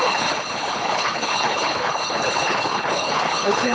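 Voices of men shouting over the hooves of a tight pack of Camargue horses moving fast on a paved road, with a steady high buzz throughout.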